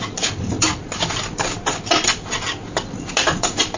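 Spatula scraping and knocking against a metal kadai as a thick masala paste is stirred and fried down (the kosha stage), giving irregular clicks and scrapes with sharper knocks about two seconds in and again about three and a half seconds in.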